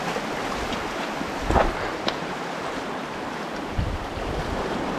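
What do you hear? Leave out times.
Sea surf washing and breaking against rocks, a steady rushing wash.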